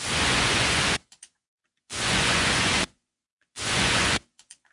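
Pink noise played back in Pro Tools in bursts of about a second, started four times, each fading up smoothly over about a quarter second because the Fade In button is on, instead of starting with a sharp, knife-edge attack. Each burst cuts off abruptly when playback stops.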